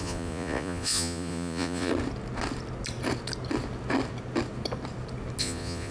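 A person drinking a cold drink from a glass with ice close to the microphone: a string of gulps and swallows with small sharp clicks between them.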